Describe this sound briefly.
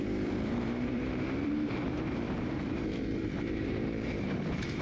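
Motocross bike's engine heard from on board while riding, its pitch rising and falling over and over as the throttle is opened and shut through the turns and straights.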